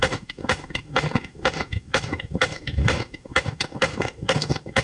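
Hand grease gun being pumped into a grease fitting on a combine harvester: faint, even clicks about twice a second from the pump strokes.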